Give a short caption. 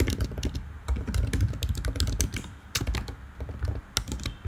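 Typing on a computer keyboard: quick, irregular key clicks in short runs.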